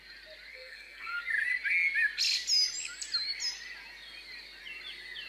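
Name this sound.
bird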